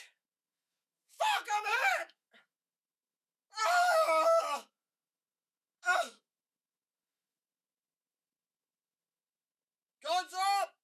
Speech > Solo speech
Complete Battlefields Vocal Sounds 1
Here is 1 of the complete set of soldiers yelling. This has some non uploaded sounds. Thought it might be easier for the consumer. Hope this helps with all your projects. If need a certain sound just reach out!
Scream, Battle, Vocal, War, Combat, Chatter, Army